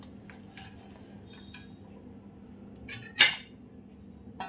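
Stainless-steel utensils clinking as grated jaggery is tipped from a steel bowl into a steel pressure cooker of cooked chana dal: a few faint taps, one sharp metallic clink a little past halfway, and two smaller ones near the end.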